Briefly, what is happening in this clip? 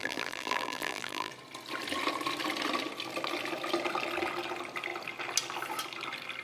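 Pulpy orange juice poured from a Thermomix steel mixing bowl through its steamer basket into a pitcher: a continuous splashing stream.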